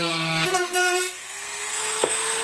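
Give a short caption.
Small high-speed rotary tool cutting into the side of a plastic battery box: a loud motor whine that wavers and drops in pitch under load.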